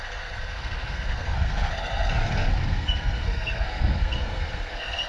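A two-wheeler's engine running and wind buffeting the microphone while riding along, heard as a fluctuating low rumble. A few faint, short high chirps come in the second half.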